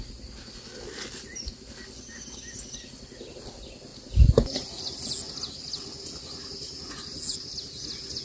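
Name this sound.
chicken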